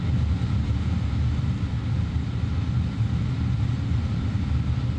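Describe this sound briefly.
Steady low rumble of a Class 350 electric multiple unit running along the line, heard from inside the driver's cab.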